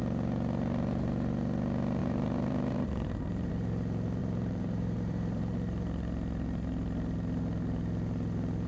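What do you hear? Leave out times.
Triumph Scrambler 1200 XC's 1200 cc parallel-twin engine running at a steady cruise.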